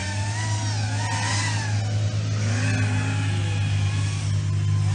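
Racing quadcopters' electric motors and propellers whining, their pitch rising and falling with throttle as they fly the course, over a steady low drone.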